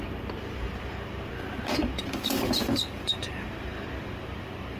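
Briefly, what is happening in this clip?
A few short, sharp clicks and taps.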